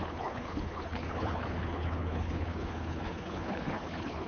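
Water lapping and trickling gently around a kayak, a steady low wash with small faint splashes.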